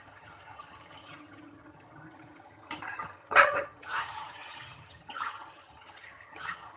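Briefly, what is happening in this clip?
Chicken masala frying in a metal kadhai, with a metal slotted spoon scraping and clanking against the pan.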